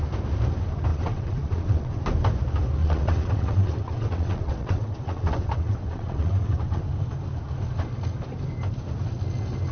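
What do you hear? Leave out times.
Small toy train running on its track, heard from an open-sided coach: a steady low rumble of the coaches rolling, with scattered clicks from the wheels over the rail joints.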